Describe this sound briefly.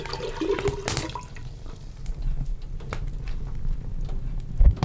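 A heavy stone pot knocked and scraped as it is set on a metal wood stove, giving a run of sharp clunks and clicks, with oil later poured into the pot.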